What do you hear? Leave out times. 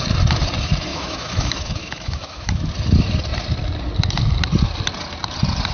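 Small electric motor and gears of a toy-grade Nikko off-road RC truck whirring as it drives on a 7.4 V 2S LiPo, a steady high hiss with scattered sharp clicks.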